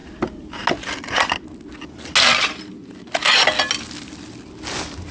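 Old ceramic floor tiles being tossed onto a discard pile: a few light clinks, then two clattering crashes about two and three and a half seconds in.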